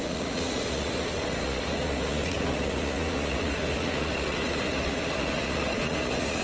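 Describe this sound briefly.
Class 37 diesel-electric locomotive's English Electric V12 engine running as it approaches hauling a rail head treatment train, over the steady hiss of its high-pressure water jets spraying the rails.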